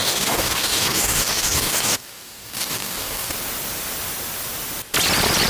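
Steady hiss of background noise with no machine tone. A little after one and a half seconds in it drops to near silence for about half a second, then returns quieter until a brief dropout around four and a half seconds in.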